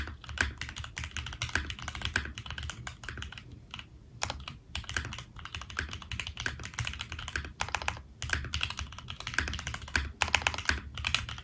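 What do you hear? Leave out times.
Fast typing on a Tofu65 mechanical keyboard (acrylic case, aluminium plate, lubed Gateron milky yellow linear switches, HK Gaming 9009 keycaps): a dense run of clacky keystrokes.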